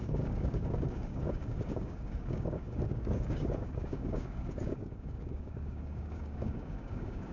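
Cabin noise of a 1998 Jeep Grand Cherokee 5.9 driving a rough dirt road: a continuous low rumble of engine and tyres with frequent jolts and rattles over bumps, settling into a steadier rumble about halfway through.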